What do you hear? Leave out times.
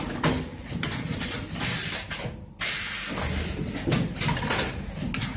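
Automatic stainless-steel apple peeling and cutting machine running: a steady hiss with clatter and knocks.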